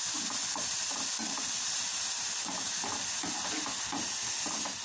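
Grated carrot cooking in ghee and milk in a non-stick kadai, sizzling steadily while a spatula stirs and scrapes through it in uneven strokes.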